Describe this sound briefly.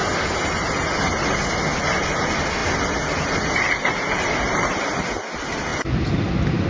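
Heavy monsoon downpour.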